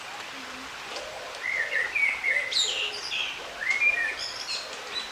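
A songbird singing: short whistled phrases of sliding notes begin about two seconds in, each followed by higher, thinner twittering notes.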